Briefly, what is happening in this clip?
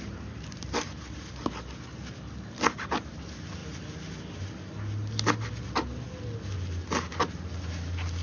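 Kitchen knife chopping daun selom (water dropwort) stalks on a plastic cutting board.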